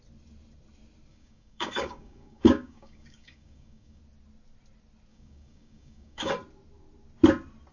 toilet won't flush / no water in tank
bathroom, flush, toilet, water, washroom, restroom, flushing